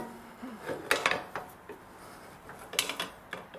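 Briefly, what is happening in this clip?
A steel bolt being wiggled and pushed through a car's lower control arm bushing and subframe mount: irregular metallic clicks, knocks and scrapes, in bunches with short pauses between.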